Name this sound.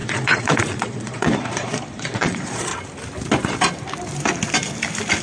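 wall chipping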